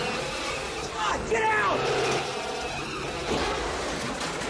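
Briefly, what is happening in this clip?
Film soundtrack of a pickup truck driving over a lava flow: steady engine and tyre rumble.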